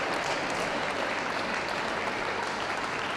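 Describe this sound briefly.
Audience applause.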